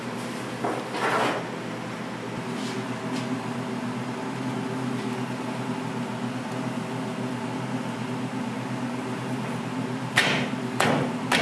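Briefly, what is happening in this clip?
A steady electric hum of kitchen equipment, with sharp knocks and clatter of tools and trays against a hard work surface.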